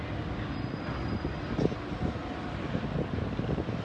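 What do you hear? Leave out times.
Wind buffeting the microphone of a phone hung from a crane hook, over a steady low rumble.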